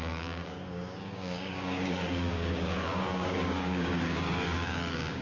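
Flat-track race motorcycles running hard around a dirt oval, engine pitch rising and falling as the bikes pass. The sound swells near the start and again around three and a half seconds in.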